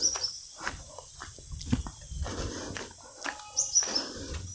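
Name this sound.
footsteps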